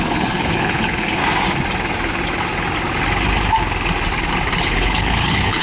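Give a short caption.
Swaraj 735 FE tractor's diesel engine labouring under heavy load as it drags a loaded sand trailer bogged in deep sand.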